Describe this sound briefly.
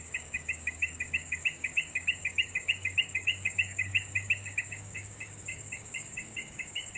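Insects calling.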